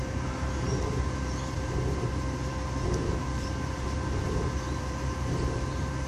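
Steady rush of gas burners, the torch flame heating the aluminium die and the lit melting furnace, with a steady hum. Over it, steel wool is rubbed across the hot die face in repeated strokes, the steel wool sparking in the flame.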